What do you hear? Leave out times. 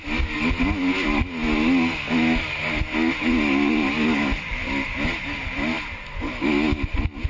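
Honda enduro motorcycle's single-cylinder engine, heard from the rider's helmet, revving hard and dropping back over and over as it is ridden flat out along a tight trail. Frequent knocks and rattles come from the bike jolting over rocky ground.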